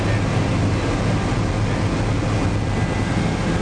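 Bell 206 JetRanger helicopter heard from inside the cabin in flight: a steady, loud drone of its turbine engine and rotors with a strong low hum.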